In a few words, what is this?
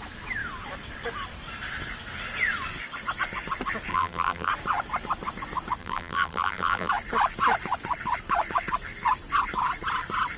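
duck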